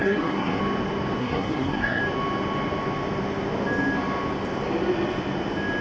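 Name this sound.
door chime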